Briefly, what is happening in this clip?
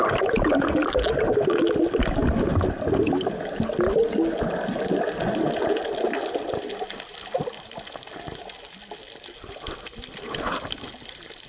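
Underwater water noise at a snorkeler's camera.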